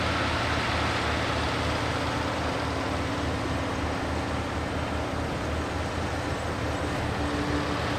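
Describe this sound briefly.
Tub hay grinder running under load, grinding a round bale of hay, with a tractor engine running alongside.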